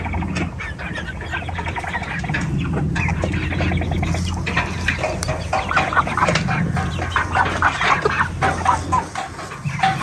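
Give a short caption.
A flock of chickens clucking, with many short calls overlapping throughout, faint against a steady low hum.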